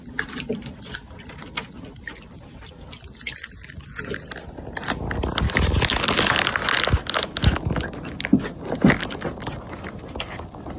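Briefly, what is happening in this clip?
Raccoons moving about on a plastic kiddie pool and a wooden deck: scattered light clicks and scuffs.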